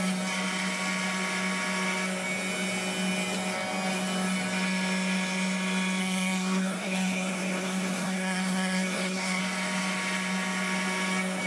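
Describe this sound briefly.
The spindle of a 3D-printed CNC router running steadily as its small end mill cuts a pocket in a softwood board, mixed with the steady noise of a vacuum nozzle sucking up the chips.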